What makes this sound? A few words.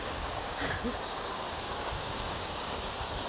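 stream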